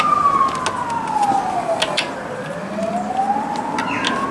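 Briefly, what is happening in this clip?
Emergency-vehicle siren wailing.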